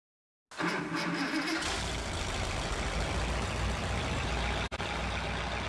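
Car engine starting up after a short silence and then running steadily with a low rumble, cutting out for an instant about five seconds in.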